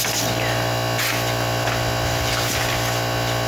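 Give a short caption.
Steady low electrical mains hum.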